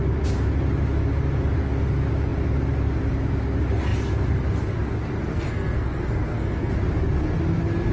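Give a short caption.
Cabin noise of a LiAZ 5292.71 city bus under way.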